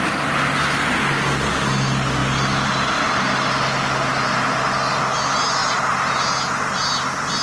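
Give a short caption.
Several cars' engines and exhausts in turn, each driving past and accelerating.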